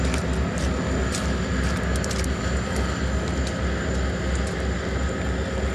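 Two Alaska Railroad diesel locomotives working as they pull a passenger train, heard across open water as a steady low rumble.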